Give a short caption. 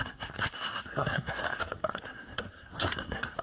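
Handling noise from a camera rubbing and knocking against a diver's neoprene gear.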